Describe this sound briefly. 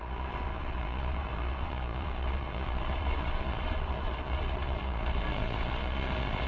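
Motorcycle running on the road, its engine under steady wind and road noise on the bike-mounted microphone.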